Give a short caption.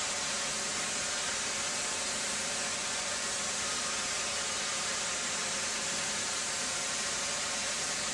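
Ultra-high-pressure water jet (1000–2500 bar hand lance) blasting old paint and rust off a ship's steel hull: a loud, steady hiss with a faint machine hum underneath.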